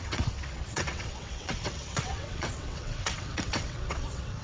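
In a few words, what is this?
knocking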